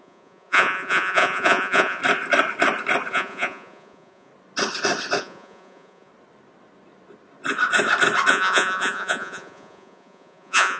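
Jeweller's piercing saw cutting the outline of a small silver sheet flower on a wooden bench pin. It comes in four bursts of quick strokes, about four a second, with short pauses between.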